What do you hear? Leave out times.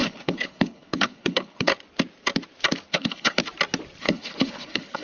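Frozen stream ice being struck and chipped at.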